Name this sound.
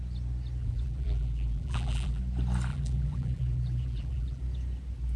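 fish splash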